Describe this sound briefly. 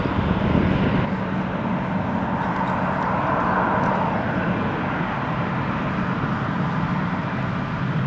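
Jet airliner engines running with a steady roar.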